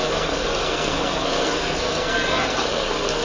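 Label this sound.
background noise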